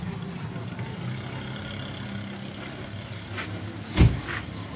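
A vehicle engine idling with a steady low hum. About four seconds in there is a single heavy thump, with a lighter knock just before it and another just after.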